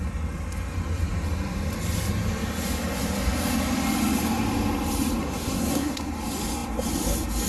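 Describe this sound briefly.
Braided rope being worked by hand into a knot, with light rubbing and scraping over a steady low outdoor rumble.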